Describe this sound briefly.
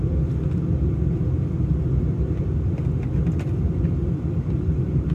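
Steady low rumble of a vehicle idling, heard from inside the cab.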